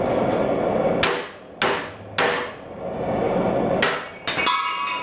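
Hammer blows on a red-hot hatchet head clamped in a bench vise, striking to bend the bit back: several sharp, irregularly spaced strikes starting about one and a half seconds in, one near the end leaving a short metallic ring. Before the first blow there is a steady rushing noise.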